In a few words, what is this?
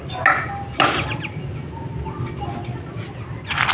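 hammer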